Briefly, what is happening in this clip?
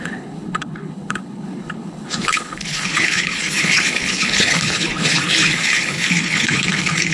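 Scattered clicks and handling knocks on a fishing rod and spinning reel.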